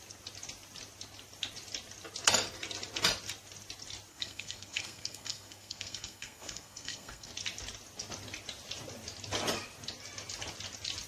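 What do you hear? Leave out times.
Potato-stuffed bread rolls deep-frying in hot oil in a kadhai: a steady, fine crackling sizzle.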